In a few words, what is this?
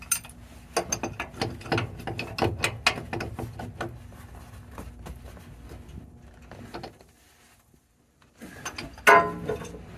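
cutting torch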